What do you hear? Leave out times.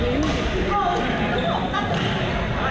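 Busy badminton hall: indistinct voices of many players talking and calling across the courts, with frequent sharp racket hits on shuttlecocks scattered throughout, echoing in the large gym.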